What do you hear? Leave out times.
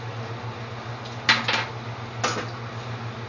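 A spatula clacking against a steel wok a few times.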